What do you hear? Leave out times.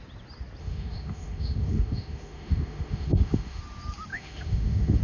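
Wind buffeting the microphone in uneven gusts.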